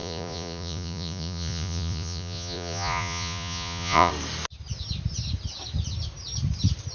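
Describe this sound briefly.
Outdoor rural ambience: small birds chirping over a steady low hum.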